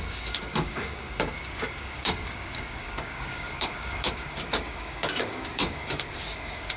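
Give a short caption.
Thin 0.9 mm sheet-steel repair wheel-arch panel being forced by hand into a car's rear wheel arch. The metal gives irregular sharp clicks and knocks as it flexes and catches against the arch edge.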